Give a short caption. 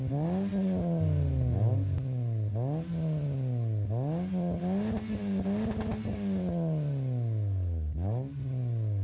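Toyota Vios four-cylinder engine breathing through an aftermarket catback exhaust, revved again and again in Park.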